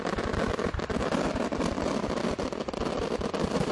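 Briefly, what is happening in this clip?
Large aerial firework display shells bursting, with a dense, continuous crackle of countless rapid small bangs from the exploding stars.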